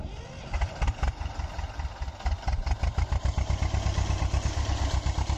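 T-25 tractor's air-cooled two-cylinder diesel engine coming in suddenly and running with an even, fast pulsing beat, getting louder about half a second in.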